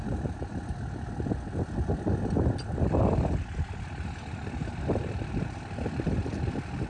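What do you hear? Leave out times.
Pickup truck engine idling steadily, with wind buffeting the microphone in an uneven low rumble.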